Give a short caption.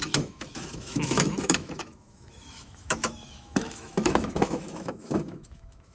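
Wooden panel and steel frame of a plywood-bedded cart knocking and rattling as the cart is lifted and its loose back board is pulled out: a run of sharp knocks in several clusters.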